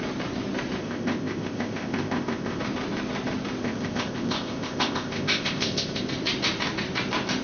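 A splayed natural-bristle tree and texture brush stippling paint onto stretched cotton canvas: a run of quick soft dabbing ticks, several a second. They get louder and more frequent about four seconds in.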